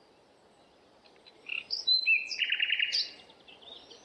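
Small birds chirping: silent at first, then, about one and a half seconds in, a few short high whistles and a quick trill of about five notes.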